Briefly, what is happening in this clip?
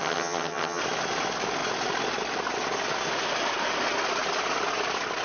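Diesel locomotive running with a train: steady engine and rail noise, with a thin high whine rising slowly in pitch throughout.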